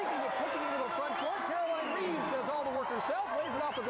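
A man's voice talking throughout: live basketball play-by-play commentary.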